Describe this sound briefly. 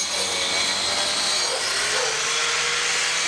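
Angle grinder grinding old cement render off brick infill panels, a harsh scraping noise over a motor whine that sags and recovers in pitch as the disc bites and eases off.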